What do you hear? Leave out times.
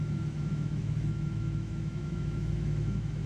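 Cabin noise of a Boeing 777-200 taxiing after landing: the engines at idle and the cabin air system make a steady low hum, with a thin steady whine above it.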